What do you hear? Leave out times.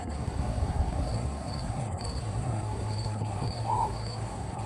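Wind rumbling on the microphone.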